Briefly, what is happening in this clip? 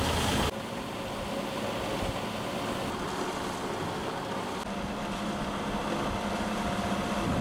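Sailing yacht's engine running steadily as the boat motors out over calm water.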